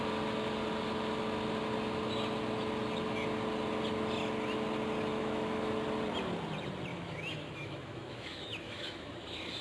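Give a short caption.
Outdoor ambience in two parts.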